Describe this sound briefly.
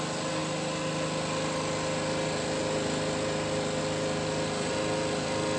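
Generator engine started on its key switch: a few clicks and a short burst of noise.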